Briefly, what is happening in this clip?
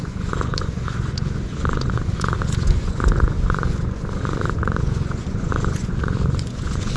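A cat purring steadily as its chin and cheek are scratched, a low continuous rumble that rises and falls with its breathing.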